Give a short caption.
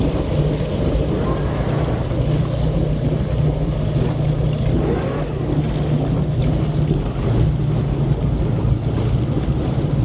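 Twin engines of a nearly 60-foot motor yacht running at idle during low-speed docking, a steady low hum under a faint hiss.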